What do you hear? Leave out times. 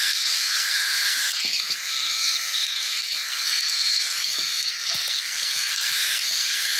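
Hungry cockatiel chicks' food-begging calls.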